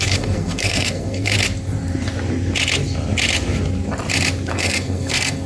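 Camera shutters clicking, about nine short crisp clicks at irregular intervals, as photographers snap a ceremonial first move, over a low hall hum.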